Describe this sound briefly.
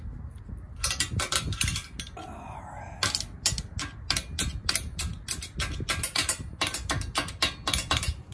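Irregular metallic clicking, clinking and a brief scrape as a hitch bolt, washer and fish wire are worked inside a steel frame tube.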